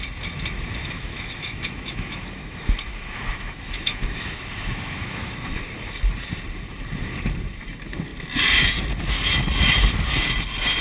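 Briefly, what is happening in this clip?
Wind buffeting the microphone and sea water rushing past the hull of an S&S34 sailing yacht driving through rough seas.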